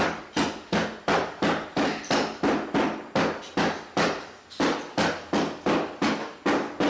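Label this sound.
hammer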